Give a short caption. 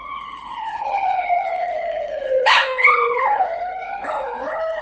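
A wailing emergency siren, its pitch sweeping slowly up and down.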